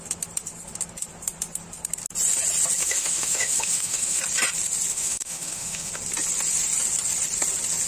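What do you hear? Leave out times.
Mustard seeds popping and crackling in hot oil, a quick stream of sharp pops.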